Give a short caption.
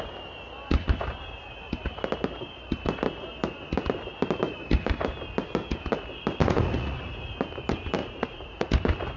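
Beniya Aoki starmine fireworks barrage.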